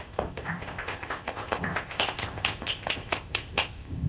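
Audience applauding, with many separate claps heard distinctly, stopping shortly before the end.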